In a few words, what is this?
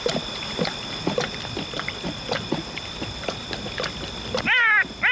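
animal call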